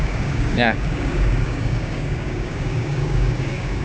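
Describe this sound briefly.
Steady low hum and rumble of background noise, with no distinct events.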